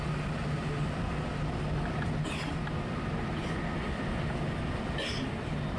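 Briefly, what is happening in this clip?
Steady rumble and hum of a passenger train running along the rails, heard from inside the coach.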